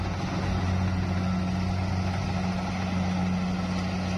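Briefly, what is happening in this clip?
Rice combine harvester running while it cuts lodged rice, a steady engine and machinery hum heard close to the cutting header.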